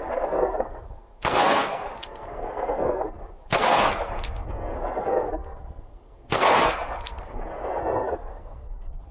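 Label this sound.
revolver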